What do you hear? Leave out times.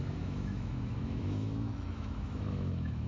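Dense city road traffic: cars, taxis and motor scooters running and passing.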